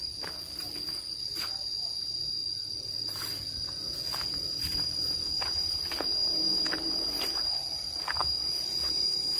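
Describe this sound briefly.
Insects droning as one steady high-pitched tone, with the soft irregular clicks of footsteps on a dirt path underneath.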